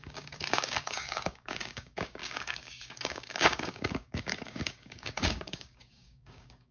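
Plastic wrapper of a 2023 Panini Score football card pack crinkling and tearing as it is ripped open by hand, the stack of cards pulled out of it. The rustling stops about five and a half seconds in.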